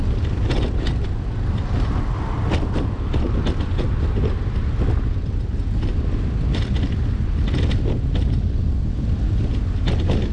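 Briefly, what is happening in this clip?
Bicycle ride heard through a GoPro's microphone: a steady low rumble of wind on the mic, with frequent small clicks and rattles from the bike and the road surface.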